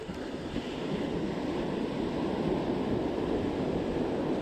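Ocean surf breaking and foaming up the sand in a steady wash that swells about a second in, with some wind on the microphone.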